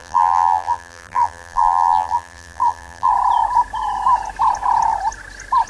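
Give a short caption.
Wildlife chorus from a waterhole: repeated warbling calls, each a longer note with short upswept notes around it, over a continuous buzzing trill and a fast high ticking.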